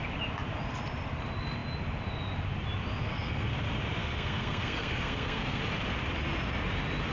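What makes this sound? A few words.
vehicle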